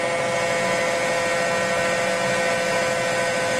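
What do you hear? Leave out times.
Hankook VTC 85R CNC vertical borer's 800 mm chuck spinning on its spindle drive: a steady whine of several tones.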